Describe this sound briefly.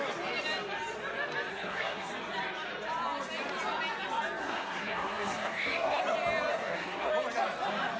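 Audience chatter: many people talking at once in a large hall, with no single voice standing out.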